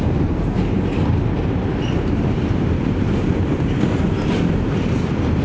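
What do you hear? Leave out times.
Inside an R142 subway car running along the track: a steady rumble of wheels on rail, with occasional sharp clicks and brief faint high squeals in the later part.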